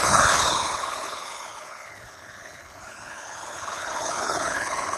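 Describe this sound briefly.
A 1/16-scale UDI Breaker 1601 RC drift truck's electric motor whining as it drives on asphalt.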